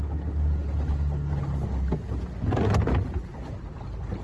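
A small boat's motor running with a steady low hum, which drops away about two seconds in. About three seconds in comes a short, loud rush of noise, from water against the hull or wind on the microphone.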